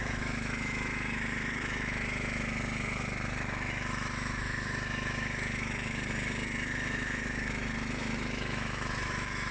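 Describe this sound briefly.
1976 Hayterette rotary lawnmower's 3.5 hp Briggs & Stratton air-cooled side-valve single-cylinder engine running at a steady speed while mowing grass.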